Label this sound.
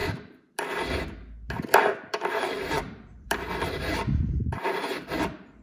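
hand file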